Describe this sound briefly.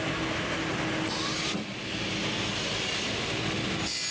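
Cut-off saw running and sawing through aluminum stock, a rasping saw noise over a motor hum.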